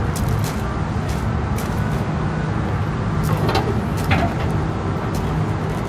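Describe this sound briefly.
Diesel engine of a Peterbilt 340 truck idling steadily.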